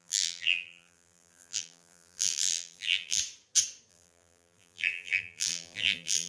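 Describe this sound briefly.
Budgerigars chirping.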